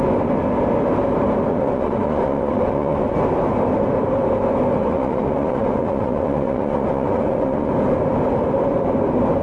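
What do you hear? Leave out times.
Running noise of a JR Hokkaido 731 series electric train with Hitachi IGBT VVVF equipment (motor car MoHa 731-114), heard from on board. It holds a steady speed, with a constant low rumble and no change in pitch.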